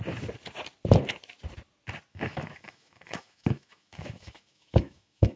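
Handling noise close to the microphone: a string of irregular taps, knocks and rustles, with two sharper knocks about four and a half seconds in.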